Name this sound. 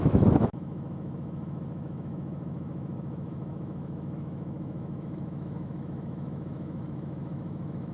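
car engine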